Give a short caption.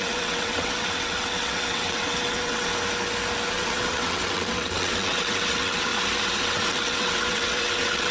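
Food processor motor running steadily with a constant hum, pureeing soaked puppy kibble into a thick mush.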